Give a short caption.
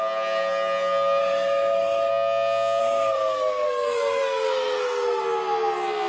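Federal Signal Thunderbolt 1000T rotating tornado siren sounding the attack signal.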